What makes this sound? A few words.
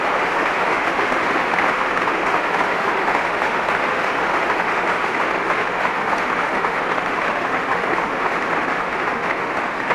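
audience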